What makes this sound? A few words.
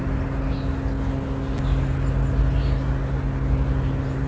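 hum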